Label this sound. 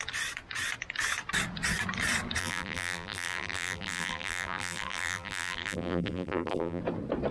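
angle grinder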